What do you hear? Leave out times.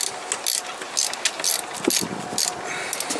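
Socket ratchet clicking in irregular short runs as it loosens the positive battery terminal clamp nut.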